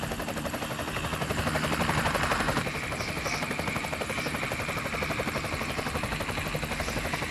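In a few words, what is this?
helicopter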